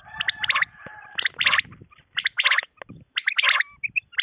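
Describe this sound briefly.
Common quail (batair) calls from a recorded hunting lure track.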